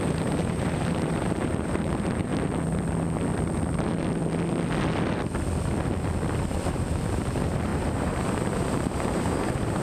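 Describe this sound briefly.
DJI Phantom quadcopter's motors and propellers buzzing steadily in flight, heard up close from a camera mounted on the drone, with wind rushing over it. The motor pitch wanders up and down as the drone adjusts, over a thin high whine.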